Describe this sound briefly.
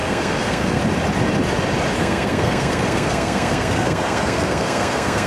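Empty coal hopper cars rolling past, steel wheels rumbling and clattering on the rails.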